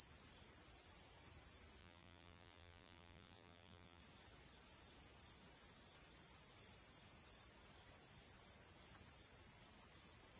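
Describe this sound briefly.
Steady, high-pitched chorus of insects, crickets among them.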